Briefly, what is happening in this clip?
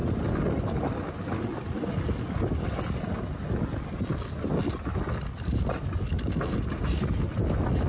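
Skateboard wheels rolling over paving stones during a long one-foot manual on the back wheels.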